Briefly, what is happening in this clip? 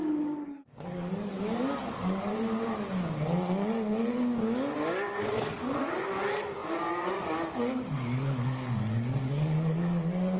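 Porsche 911 SC's air-cooled flat-six revving hard, its revs rising and falling unevenly as the car spins donuts, with tyres squealing and skidding.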